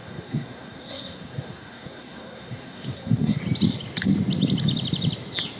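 Songbirds chirping, with a fast trill of quick, even notes a little after four seconds in, over a low background rumble that swells in the middle.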